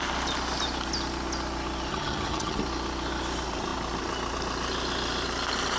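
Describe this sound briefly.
Birds chirping and calling over a low, steady background rumble.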